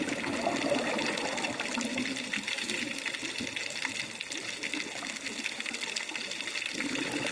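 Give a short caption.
Underwater sound of a scuba diver breathing through a regulator.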